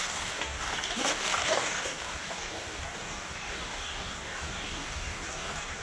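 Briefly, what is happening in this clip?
Shallow creek water running over pebbles.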